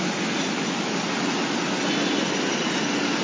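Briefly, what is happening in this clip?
Steady hum of city road traffic: cars and motorcycles running along a riverside road, with no single vehicle standing out.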